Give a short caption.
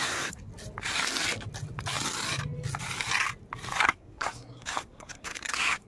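Dry-roasted whole spices (cumin, coriander, dried red chillies) being ground to powder on a stone grinding slab.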